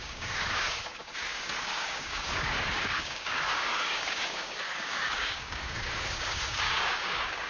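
Skis scraping and carving across the snow through a series of turns, a hiss that swells with each turn about every second or two, over wind rumbling on the camera microphone.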